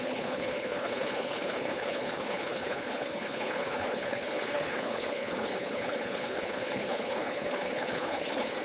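A steady mechanical hum with a constant mid-pitched drone, like a small engine or motor running at idle.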